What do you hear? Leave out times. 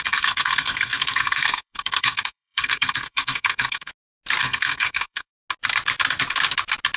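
Fast typing on mechanical keyboards heard through a headset microphone: a Razer Huntsman Tournament Edition with red optical linear switches first.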